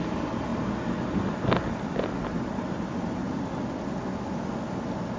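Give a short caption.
Car engine and cabin noise heard from inside the car: a steady low hum while stopped in traffic.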